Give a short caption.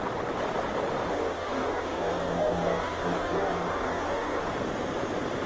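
Shallow forest stream rushing over rocks: a steady, loud, unbroken rush of water.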